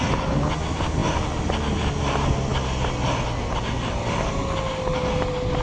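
A runner's footfalls, rhythmic and steady as heard from a head-worn camera, over a continuous low rumble. A steady tone glides slightly down in pitch over the last two seconds.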